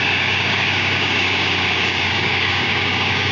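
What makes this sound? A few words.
motor grader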